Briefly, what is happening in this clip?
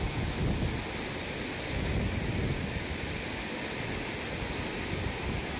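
Waterfall crashing steadily into a rocky pool, a loud, even rush of water heard up close.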